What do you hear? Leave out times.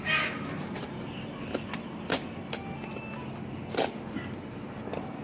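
Meat cleaver chopping through the bones of a slaughtered animal's carcass.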